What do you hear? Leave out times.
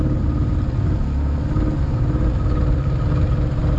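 Speedboat engine running steadily under way, with water rushing along the hull.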